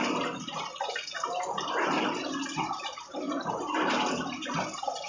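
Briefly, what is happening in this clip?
Water gushing from an open pipe valve and splashing onto a wet concrete floor, swelling and easing in irregular surges.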